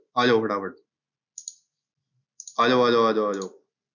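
A man's voice in two short stretches, with two brief computer mouse clicks in the pause between them.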